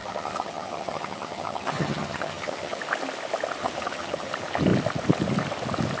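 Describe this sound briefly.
Fish curry bubbling in a clay pot over a wood fire: many small pops and ticks.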